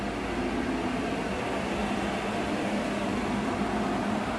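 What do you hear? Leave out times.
Steady machinery drone in a dyno bay, an even rushing noise with a low hum under it, from a remapped turbo-diesel Ford Ranger pickup on a chassis dynamometer with its large cooling blower running.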